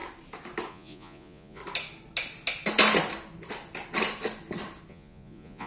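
Large plastic toy dump truck being dragged on a foam play mat, with the plastic toys loaded in its bed clattering together. The clatter is a run of sharp knocks in the middle, loudest about three seconds in.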